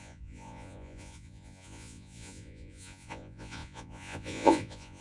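Pokémon trading cards being slid and shuffled through the hands: soft papery rustling with quick little flicks, sparse at first and busier and louder in the second half, with one sharper snap near the end.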